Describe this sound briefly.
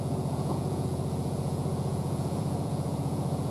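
MAN D2876 straight-six diesel engine under a Class 769 coach, running steadily with small shifts in pitch, heard from inside the coach together with the rumble of the train moving along the track.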